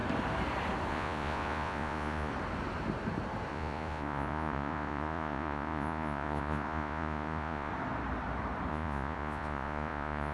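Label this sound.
traffic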